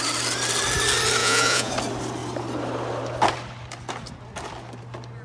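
Electric motors of two brushed-motor Traxxas 2WD RC trucks whining, rising in pitch as they accelerate hard away for about two seconds, then fading with distance. A single sharp knock comes about three seconds in, and a steady low hum runs underneath.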